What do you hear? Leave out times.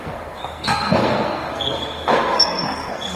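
Real tennis rally in a large, echoing court.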